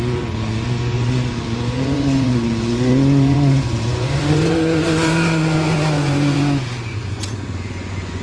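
UTV engine revving up and down repeatedly, then held at a higher, steady pitch for a couple of seconds before dropping away about six and a half seconds in.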